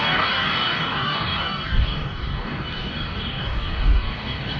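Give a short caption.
Hush-kitted Pratt & Whitney JT8D turbofans of a Boeing 727-21 at taxi power.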